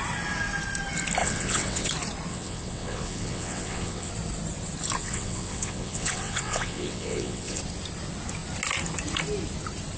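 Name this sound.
bird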